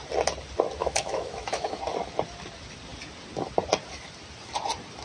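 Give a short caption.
A fox eating: irregular chewing and smacking with small sharp clicks.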